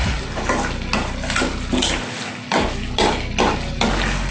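Steel spoon stirring and scraping a stainless steel kadai of green chilli paste frying in sesame oil, mixing in freshly added salt. A steady sizzle runs under sharp spoon strokes that come about twice a second.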